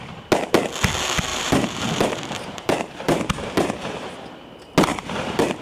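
Aerial fireworks going off in quick succession: a string of sharp bangs about two a second, with crackling hiss between them, a short lull just after the middle, then more bangs near the end.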